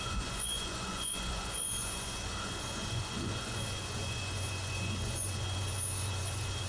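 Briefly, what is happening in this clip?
High-speed dental handpiece running with a steady high-pitched whine, its bur cutting the margin of a front tooth on a dental manikin. Brief louder pulses come at intervals as the bur works the tooth.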